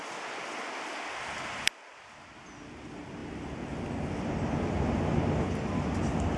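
Wind buffeting the microphone outdoors: a rushing rumble that eases for a couple of seconds and then builds back up, with one sharp click about one and a half seconds in.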